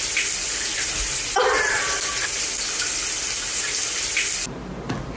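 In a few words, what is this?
running water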